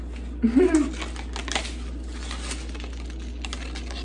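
Light, scattered clicks and rustling from keychains on cardboard backing cards being handled, with a short laugh about a second in. A steady low hum runs underneath.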